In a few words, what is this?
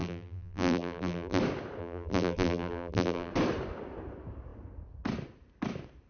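fireworks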